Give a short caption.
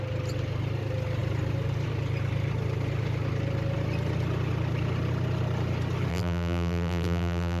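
John Deere 5310 tractor's three-cylinder diesel engine running steadily while pulling a reversible mouldboard plough.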